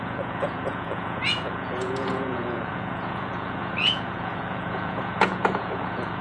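Rooster in a wooden slatted cage making two short low clucks, with two sharp knocks about five seconds in as its foot strikes the plastic cup and wooden slats. Small birds chirp briefly twice over a steady hiss.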